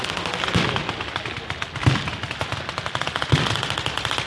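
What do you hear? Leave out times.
Fireworks going off.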